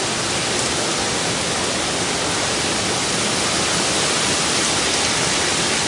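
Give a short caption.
Steady rain falling on leafy trees: an even hiss that does not let up.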